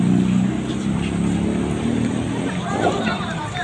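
People's voices talking, over a low steady motor hum that fades after about two and a half seconds.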